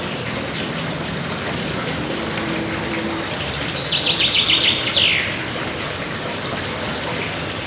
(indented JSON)
{
  "title": "Falkensteiner Höhle - Vor der Höhle",
  "date": "2009-04-05 15:09:00",
  "latitude": "48.51",
  "longitude": "9.45",
  "altitude": "625",
  "timezone": "Europe/Berlin"
}